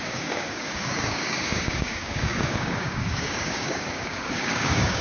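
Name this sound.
waves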